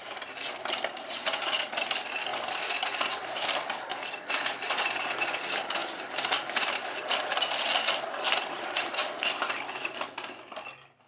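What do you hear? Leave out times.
Casters of a steel engine stand loaded with an engine rolling across a tiled floor.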